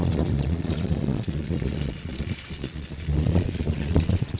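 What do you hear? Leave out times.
Wind rushing over the microphone with the rumble of bicycle tyres rolling on rough asphalt as the bike runs downhill.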